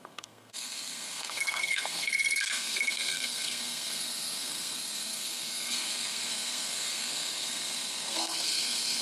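Open 2.5-inch laptop hard drive running with its cover off: the spinning platters give a steady airy hiss that starts suddenly about a second in. Between about a second and a half and three seconds in, the read/write head gives several quick flurries of sharp clicks.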